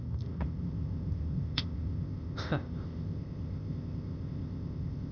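Steady low background rumble, with a faint click a little under two seconds in and a brief soft vocal sound, falling in pitch, a second later.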